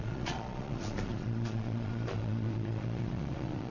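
Steady low drone of a moored high-speed catamaran ferry's engines running at idle, with about five short sharp clicks over it in the first half.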